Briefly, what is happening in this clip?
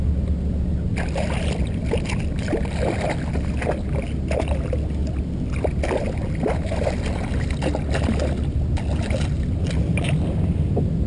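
Water sloshing and lapping against a kayak hull over a steady low rumble of wind on the microphone.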